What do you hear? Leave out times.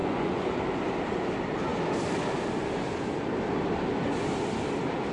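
R46 New York City subway train running along a station platform: a loud, steady rumble and rattle of steel wheels on the rails.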